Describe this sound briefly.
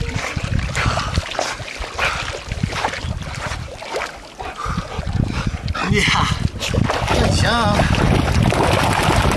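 Water splashing and sloshing as a person wades through knee- to shin-deep lake water with a dog moving alongside.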